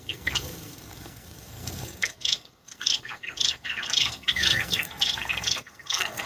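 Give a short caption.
Aviary finches, Gouldian finches and Java sparrows, giving many short, high chirps and calls.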